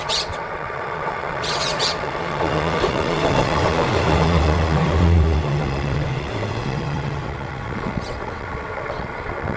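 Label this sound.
train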